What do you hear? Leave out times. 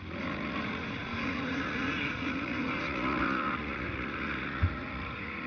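Honda 250 motocross bike's engine revving up and dropping back over and over as it is ridden hard around a dirt track.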